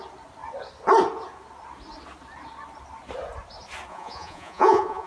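A dog barking: two single, sharp barks, one about a second in and one near the end.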